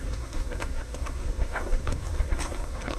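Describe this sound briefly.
Close-miked eating sounds: chewing and wet mouth clicks, fingers working curry into rice, and sharp crunches of crisp papad, in a dense run of short clicks over a steady low hum.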